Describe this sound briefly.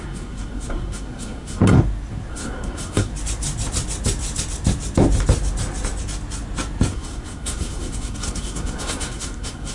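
Stiff flat paintbrush dry-brushing the sculpted fur of a plastic action-figure arm: the bristles scratch and rub in quick repeated strokes, with a few knocks.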